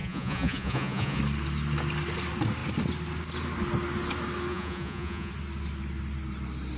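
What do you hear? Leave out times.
Small boat's outboard motor running steadily at low speed, a low engine note with a slight rise and fall.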